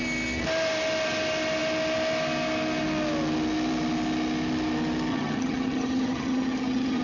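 Live rock band playing loud through a festival PA: the singer holds one long note that falls away about three seconds in, over sustained electric guitar chords.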